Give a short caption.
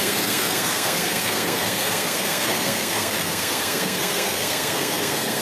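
Borewell water gushing from a pipe outlet and pouring down into the water of an open dug well.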